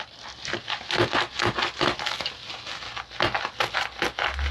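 Plastic packaging (a plastic bag and bubble wrap) crinkling and rustling as it is handled and pulled off a package by hand, with irregular sharp crackles, a few of them loud.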